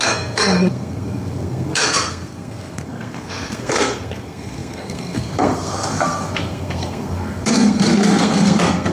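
Stainless steel pressure cooker and kitchen utensils clinking and knocking a few times as spices go in. About eight seconds in comes a longer run of metal clatter as the lid is fitted on the cooker.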